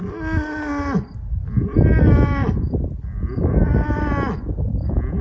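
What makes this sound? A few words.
cow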